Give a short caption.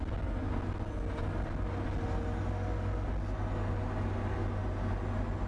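New Holland C185 compact track loader's diesel engine running steadily under load, heard from inside the cab, as it powers a hydraulic snowblower that is throwing snow.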